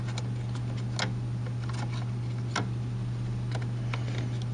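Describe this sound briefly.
A few sharp clicks as a laptop SO-DIMM RAM module is fitted into the 2011 Mac mini's memory slot.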